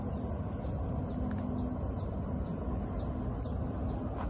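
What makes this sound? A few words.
insects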